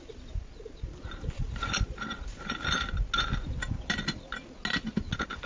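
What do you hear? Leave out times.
Metal clicking and clinking as a T-handle chuck key is seated in a lathe chuck's key socket and turned.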